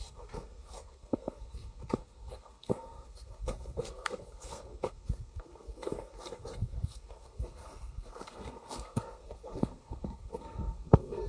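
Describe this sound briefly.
Footsteps and trekking-pole strikes in snow on a steep climb.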